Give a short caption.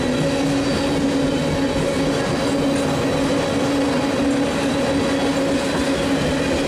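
Railroad tank cars of a freight train rolling past close by: the steady rumble of steel wheels on rail.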